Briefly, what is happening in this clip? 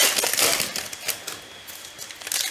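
Foil trading-card packs being torn open and crinkled by hand, one after another.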